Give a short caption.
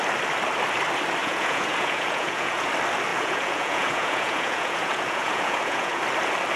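Shallow mountain stream running fast over a bedrock slab, a steady rush of white water.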